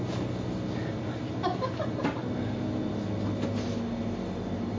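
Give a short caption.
Paper entry slips rustling and being handled at a table and put into a hollow ball-shaped container, with a few sharp clicks and knocks.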